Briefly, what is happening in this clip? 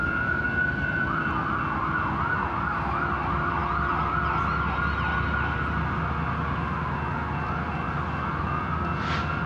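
An emergency-vehicle siren wails in repeated rising and falling sweeps over the low rumble of a departing freight train.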